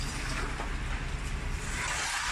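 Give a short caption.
A large truck's diesel engine running at idle, a steady low drone, with scattered knocks and clatter of debris being cleared.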